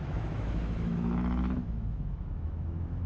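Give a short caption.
Vespa scooter riding on a road, recorded on the moving bike: a steady low rumble of engine, wind and road noise. The engine's hum rises and falls in pitch with the throttle.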